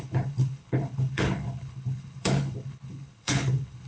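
Plastic K'nex rods and connectors clicking as they are snapped together: four sharp clicks about a second apart, with smaller clicks between them.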